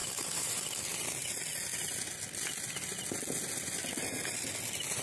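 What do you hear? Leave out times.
Hand-held sparklers fizzing and crackling, a steady run of tiny sputtering clicks.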